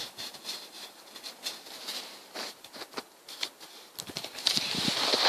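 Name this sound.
footsteps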